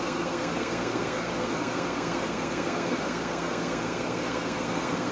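Home-built R290 heat pump water heater, made from an air conditioner, running steadily: the compressor hums and the radiator fan blows while it heats the water.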